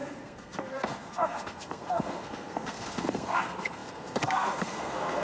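Tennis ball being struck and bouncing in a rally: a series of sharp knocks at irregular intervals, mixed with short voice sounds. Crowd applause begins to build near the end.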